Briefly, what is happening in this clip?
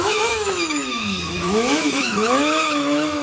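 Stunt motorcycle engine revving, its pitch climbing and falling over and over with sharp dips as the throttle is worked through wheelie tricks.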